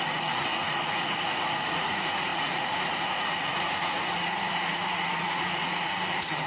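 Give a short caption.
Electric blender running steadily at full speed, blending banana, strawberries and milk into a smooth milkshake.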